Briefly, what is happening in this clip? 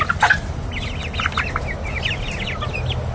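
A flock of young pullets calling constantly.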